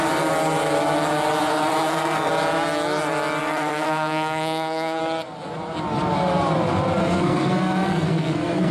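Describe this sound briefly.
Small road-racing motorcycle engines revving hard as the bikes accelerate. The pitch climbs through each gear and drops back at every shift, over and over.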